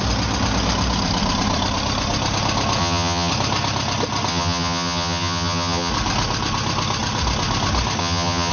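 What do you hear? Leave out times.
Air-cooled flat-four engine of a 1972 VW Super Beetle idling steadily on its own after sitting unused for a long time.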